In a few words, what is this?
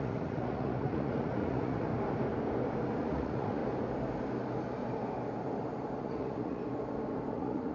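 subway train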